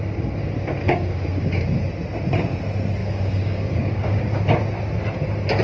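Zoomlion crawler excavator's diesel engine running steadily as it works, swinging and dumping a bucket of earth into a dump truck's bed. Sharp clanks and knocks of the bucket and linkage sound several times over the engine.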